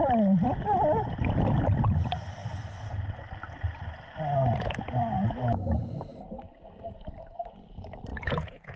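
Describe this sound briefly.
Scuba diver breathing through a regulator underwater.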